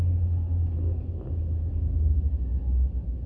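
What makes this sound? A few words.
car engine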